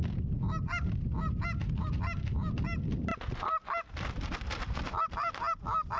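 Canada goose honks and clucks: a series of short, arching notes that quicken into a rapid run of clucks over the last couple of seconds. Heavy wind rumble on the microphone through the first half.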